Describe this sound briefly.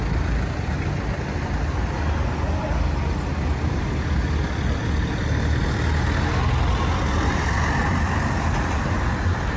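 Town-centre street ambience.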